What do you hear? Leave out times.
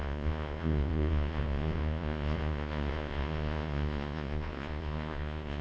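Rolling thunder over steady rain.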